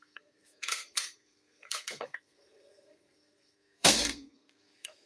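Sharp plastic-and-metal clicks from a CO2 blowback BB pistol's slide and trigger, then one louder sharp pop about three and a half seconds in as a shot of CO2 is dry-fired with no BBs loaded. The blowback slide locks back on the empty magazine.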